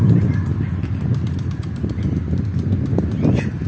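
Domestic pigeons cooing close by: a low, continuous sound, with a man's voice counting briefly near the end.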